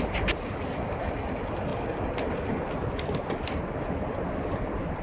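Metal kebab skewers clink briefly on a charcoal grill as they are turned, then a steady faint hiss with scattered small crackles.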